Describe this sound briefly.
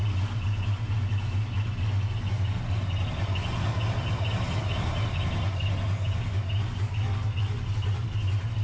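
Cammed, Procharger-supercharged 5.4 2V V8 of a 1999 Mustang GT idling steadily.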